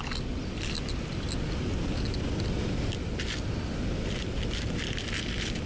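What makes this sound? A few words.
tackle box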